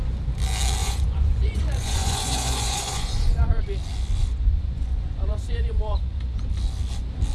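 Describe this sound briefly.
Sportfishing boat under way at sea: a steady low rumble of engine and wind on the microphone.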